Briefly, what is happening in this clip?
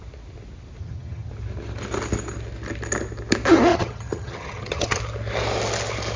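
Hands opening small plastic cases and pouring loose glitter and sequins into a glass dish of slime.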